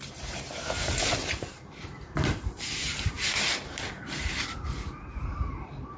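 Paper being handled and rubbed, and a ballpoint pen scratching on a ruled notebook page, in irregular soft strokes with a few light knocks.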